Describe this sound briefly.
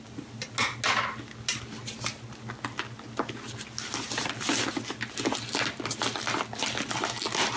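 A plastic mail bag crinkling and tearing as it is cut with scissors and pulled open by hand.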